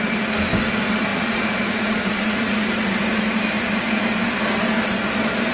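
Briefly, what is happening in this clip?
Robot vacuum cleaner running, a steady mechanical hum with a faint higher whine. It grows a little louder.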